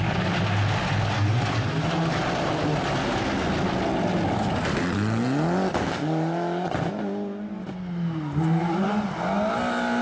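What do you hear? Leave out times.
Rally cars at competition speed, one after another: engines revving high and dropping back again and again as they change gear and slow for corners, with a hiss of tyres and road noise over them.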